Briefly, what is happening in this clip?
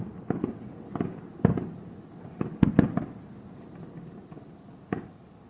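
Fireworks finale: aerial shells bursting one after another in a rapid string of deep bangs.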